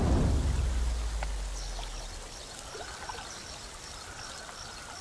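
Rushing stream water, with a deep boom at the very start that fades out over about two seconds.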